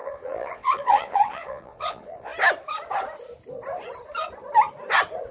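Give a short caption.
Shelter dogs barking in the kennels: many short barks in quick runs, with a few brief lulls.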